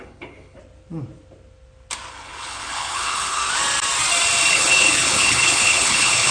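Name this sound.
cordless drill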